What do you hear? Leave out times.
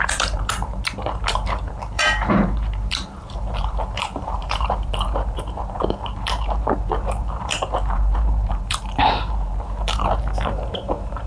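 Close-miked chewing and eating of egusi soup with fufu, fish and meat: continuous chewing with many short, sharp mouth clicks.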